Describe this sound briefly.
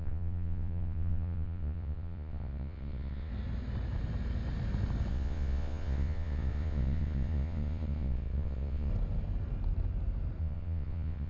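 Honda Africa Twin CRF1000L's 998 cc parallel-twin engine pulling the bike around a track, with heavy wind rumble on the bike-mounted camera's microphone.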